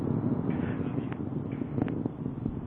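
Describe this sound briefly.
Steady low rumble with faint crackles, slowly fading: the distant roar of Space Shuttle Atlantis climbing on its three main engines and twin solid rocket boosters.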